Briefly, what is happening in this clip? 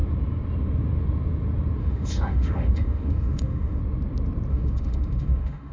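Road and engine noise heard inside a car's cabin at highway speed: a steady low rumble.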